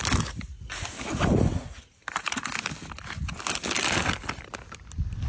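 Irregular rustling and crackling in bursts of about half a second to a second, cutting out briefly a little over one and a half seconds in.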